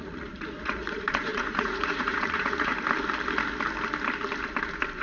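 Audience applauding in a lecture hall. The clapping swells about half a second in, holds and tapers off near the end.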